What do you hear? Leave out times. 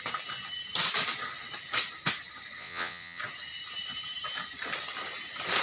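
A steady, high-pitched insect drone with a thin whine, broken by a few sharp crackles of dry leaves and twigs underfoot.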